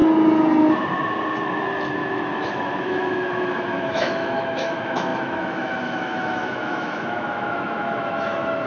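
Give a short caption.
Running noise inside an E233-series electric motor car. The traction motor and inverter whine glides slowly down in pitch as the train slows, with a few sharp rail-joint clicks.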